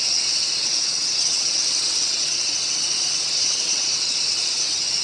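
Steady, high-pitched insect drone, an even unbroken shrill chorus like cicadas or crickets.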